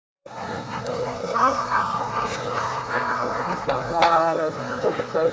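A dog making several short high-pitched cries, the clearest about one and a half seconds in and again around four seconds in, with people's voices low underneath.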